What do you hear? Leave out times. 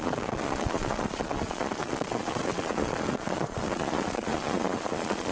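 Kid kart engines running steadily as two karts circulate.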